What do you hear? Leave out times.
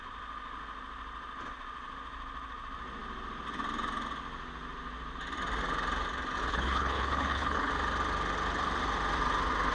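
Go-kart engines, heard from the driver's own kart.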